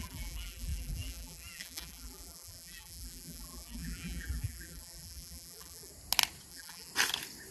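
Outdoor ambience with faint bird chirps and low rumbling bumps on the microphone, then two sharp clicks near the end, under a second apart.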